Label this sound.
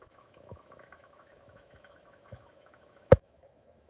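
pouring water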